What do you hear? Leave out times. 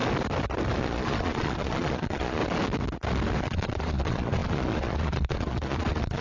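Large swivel trolley caster wheel with a rubber tyre spinning freely on its hub bearing while held in the hand.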